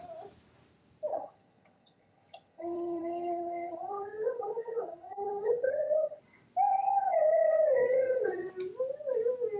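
A young child singing a wordless tune in long held notes that slide up and down, starting about three seconds in. It follows a couple of brief sounds in the first second and a half.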